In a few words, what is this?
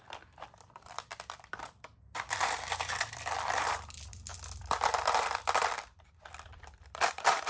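marbles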